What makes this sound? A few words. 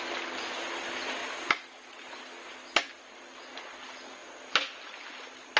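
boat motor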